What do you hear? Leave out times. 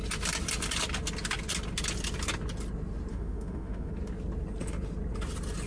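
Pistachios being handled in their crinkly plastic snack bag, with shells clicking and cracking open. The clicking comes in two dense bouts.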